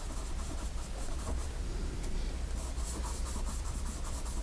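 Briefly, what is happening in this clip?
Charcoal stick scratching and rubbing on sketchbook paper in short shading strokes, faint and stopping and starting.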